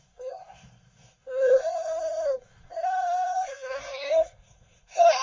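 Baby crying: a short cry, then three long wailing cries with brief breaths between them. The last cry wavers and falls in pitch.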